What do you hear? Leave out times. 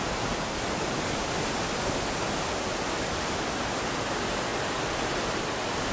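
A tall waterfall plunging into a pool: a steady rush of falling water that holds the same level throughout.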